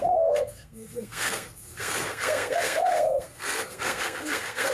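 A dove cooing three times, about every two and a half seconds, over repeated brief swishing and rattling of unhusked rice grain tossed in woven bamboo winnowing trays.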